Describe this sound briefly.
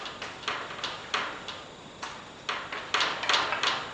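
Chalk writing on a blackboard: a run of short, irregular taps and scratches as symbols are written.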